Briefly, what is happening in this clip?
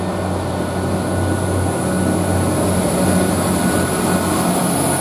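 Irish Rail 22000 Class InterCity diesel railcar approaching and passing along the platform, its underfloor diesel engines giving a low steady hum with a high whine over wheel and rail noise.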